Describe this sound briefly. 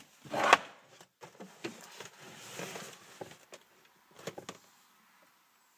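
Kitchen handling noises: cupboard doors and drawers knocking open and shut and dishes clattering.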